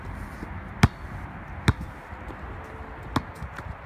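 Basketball bouncing on an asphalt court: three single, sharp bounces spread over a few seconds.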